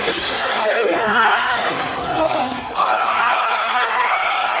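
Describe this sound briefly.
Basketball game sound in a gymnasium: a basketball bouncing on the hardwood court amid spectators' and players' voices, echoing in the large hall.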